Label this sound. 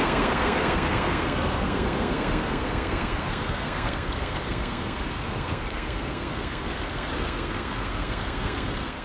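waterfall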